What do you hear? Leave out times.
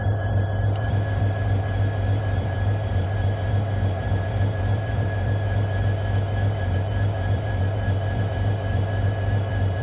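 Canadian National diesel locomotive idling after start-up: a steady low drone with an even, rhythmic pulse and a thin steady whine above it.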